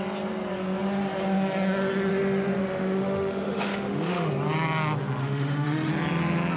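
Several folkrace cars' engines running hard at race pace on a dirt track. About three and a half seconds in, one car comes close and passes, its engine note swinging up and down for about a second.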